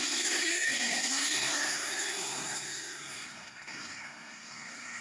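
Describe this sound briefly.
Small nitro engines of two radio-controlled trucks, an HPI Savage X and an Ansmann Virus, revving up and down as they race.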